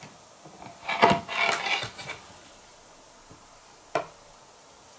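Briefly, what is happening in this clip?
Plastic K'nex rods and connectors clicking, knocking and rubbing on a wooden tabletop as a built model is handled and turned around, in short scattered bursts with quiet gaps between.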